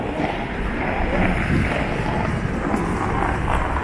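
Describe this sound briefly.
Busy city street ambience: a steady low rumble of road traffic, with indistinct voices of passers-by.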